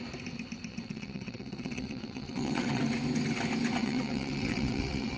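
Sieg 7x14 mini lathe running with a twist drill in the tailstock cutting into the centre of an HTD pulley, pecking out its bore. About two and a half seconds in, the cutting gets louder and rougher as the drill bites.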